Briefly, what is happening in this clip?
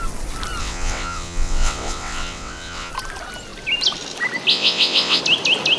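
Canoe paddle strokes swishing through lake water now and then, with birds calling from the shore.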